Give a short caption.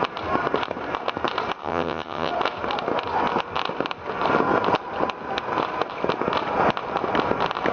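Many fireworks and firecrackers going off at once, an unbroken crackle of irregular pops and bangs with no pause.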